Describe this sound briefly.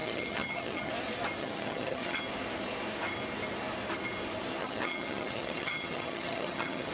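Paper bag making machine running at speed.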